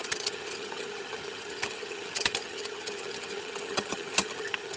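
Small metallic clicks and taps as a bolt and nut are fitted by hand to an industrial sewing machine's foot-pedal linkage rod, over a faint steady hum.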